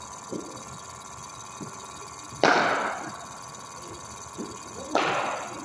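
Two sharp cricket-ball impacts about two and a half seconds apart during bowling-machine practice, the first louder. Each has a short fading tail.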